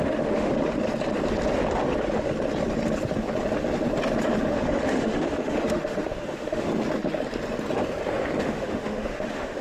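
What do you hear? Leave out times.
Mountain bike descending a trail.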